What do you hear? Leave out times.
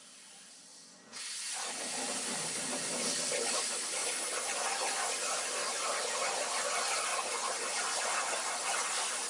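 Plasma arc from an Everlast PowerPlasma 60S with an S75 torch cutting 3/8 in steel: a loud, steady hiss.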